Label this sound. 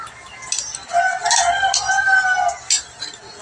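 rooster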